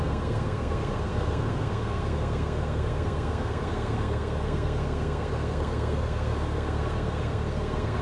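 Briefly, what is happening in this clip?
Steady drone of a Grumman AA-5 single-engine light aircraft's piston engine and propeller, heard from inside the cabin on the approach to the airfield.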